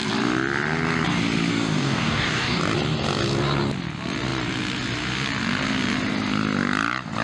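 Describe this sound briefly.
Motocross dirt bike engines racing on a dirt track, revving up through the gears and dropping back again and again as riders accelerate out of turns and off jumps.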